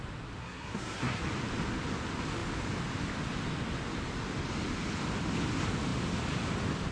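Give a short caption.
Sea waves washing against rocks, with wind on the microphone.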